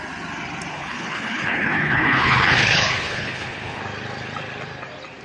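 A road vehicle passing close by: its noise builds over about two seconds, peaks about two and a half seconds in, then fades away, over a steady background of street traffic.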